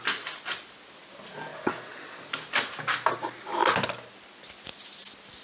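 Scattered clicks and knocks from objects being handled, with the loudest knock about three and a half seconds in.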